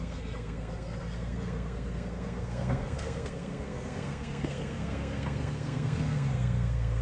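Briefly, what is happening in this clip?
Off-road 4x4's engine heard from inside the cab while driving a muddy track. The revs rise and fall several times.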